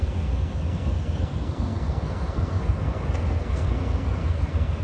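Amtrak Superliner passenger cars of the departing Coast Starlight rolling past with a steady low rumble of wheels on rails, and a couple of faint clicks about three and a half seconds in.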